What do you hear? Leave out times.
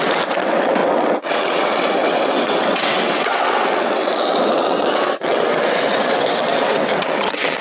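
Skateboard wheels rolling on a concrete floor as skaters push off and attempt flip tricks.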